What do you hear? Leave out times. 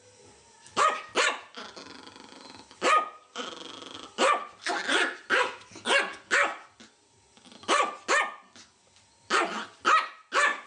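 Yorkshire terrier barking in quick bursts of two to five sharp barks, with short pauses between the bursts.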